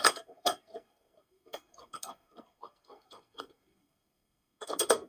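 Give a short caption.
Hand-fitted metal exhaust parts on a Honda EU3000is inverter generator clicking and clattering against the muffler housing as they are put back in place. The sounds come in bursts of rapid clicks.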